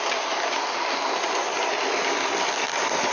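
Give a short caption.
HO-scale model train, a small electric locomotive hauling a wagon: a steady whir of the motor and wheels on the track with light clicks over the rail joints.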